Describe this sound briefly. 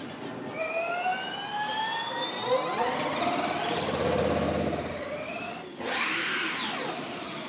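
Audi Sport ABT Schaeffler Gen2 Formula E car's electric powertrain whining, the high-pitched whine sweeping up and down as the car accelerates and lifts.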